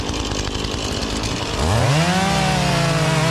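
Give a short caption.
Two small two-stroke hobby chainsaws, a Husqvarna and a Makita, cutting through logs side by side at full throttle. There are three long cuts.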